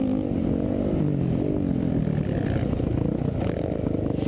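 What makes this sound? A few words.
motocross bike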